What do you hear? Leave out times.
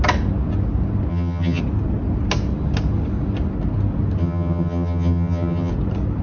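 Scattered small metallic clicks and taps of a screwdriver and screws being worked into a cassette deck's chassis in a tight spot.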